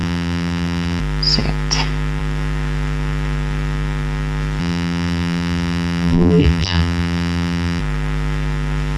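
Steady electrical mains hum in the recording, a low buzz with many even overtones, and one short spoken word about six seconds in.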